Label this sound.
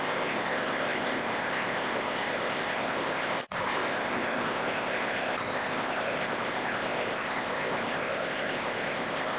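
flowing water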